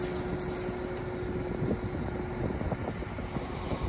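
John Deere 8335R tractor's six-cylinder diesel engine running steadily, with a steady whine that stops about two and a half seconds in.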